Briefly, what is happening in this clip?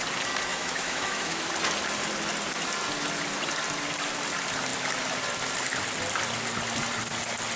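Steady rush of flowing water.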